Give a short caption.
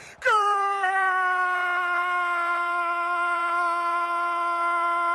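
A radio football commentator's long, held goal cry ('gol'), sustained on one high pitch.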